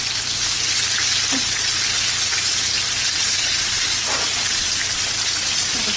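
Batter-coated chicken nuggets deep-frying in oil, a steady sizzle; the pieces are golden brown and done.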